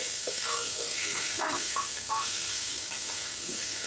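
Diced potatoes and green beans sizzling in hot oil in a pressure cooker while a spoon stirs them, with scattered short scrapes and clinks of the spoon against the metal pot.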